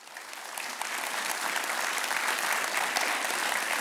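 Audience applauding, fading in over the first second and then holding steady.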